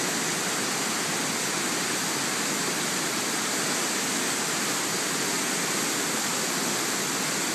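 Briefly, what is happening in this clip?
Fast, swollen river rushing through whitewater rapids below a dam: a loud, steady rush of churning water.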